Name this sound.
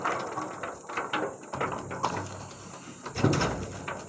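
palm fruit bunches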